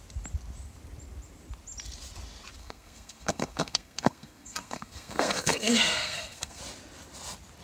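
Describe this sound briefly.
A dog screaming in several separate bursts of high, voice-like yelping and whining, with a few sharp clicks and knocks in between from a grease gun being worked on a tractor loader's zerk fitting.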